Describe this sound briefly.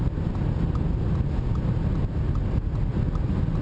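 Cabin noise inside an Audi A4 Allroad 2.0 TFSI quattro at full throttle at high Autobahn speed: a heavy, steady roar of wind and tyres with the turbocharged four-cylinder beneath it.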